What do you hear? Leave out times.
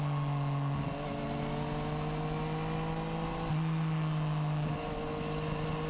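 Yamaha MT-09 Tracer's three-cylinder engine running through an Akrapovič titanium full exhaust under way.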